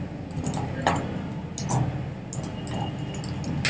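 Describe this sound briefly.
Computer keyboard keys clicking faintly and irregularly as text is typed, about a dozen keystrokes over a low steady hum.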